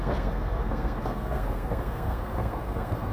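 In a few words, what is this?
car engine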